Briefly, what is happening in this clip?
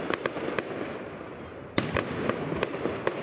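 Fireworks display: a continuous run of bangs and crackles from bursting shells.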